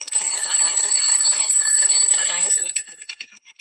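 Twin-bell alarm clock ringing loudly just after the start, holding for about two and a half seconds, then dying away, with quick ticking coming back as the ring fades.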